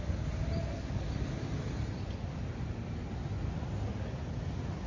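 Steady low rumble of city street traffic, with no distinct events standing out.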